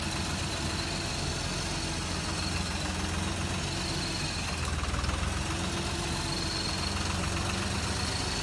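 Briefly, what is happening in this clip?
Deutz-Fahr tractor's diesel engine running steadily under way on a rough dirt track, heard from the driver's seat.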